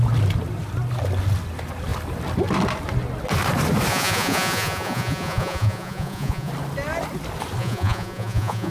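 A person jumping feet-first into deep sea water from a rock ledge makes a big splash about three and a half seconds in, which churns and fades over a second or so.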